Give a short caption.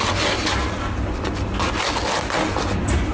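A knife sawing lengthwise through the crisp baked crust of a Turkish pide on a wooden board.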